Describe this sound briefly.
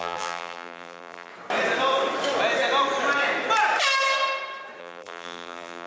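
A ring announcer's amplified voice over the hall's PA, drawing out long calls that echo in the large hall.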